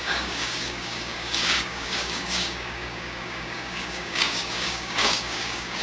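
Jacket fabric rustling in several brief swishes as the jacket is pulled on and straightened at the front.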